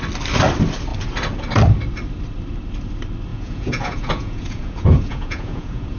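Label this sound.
card pack wrapper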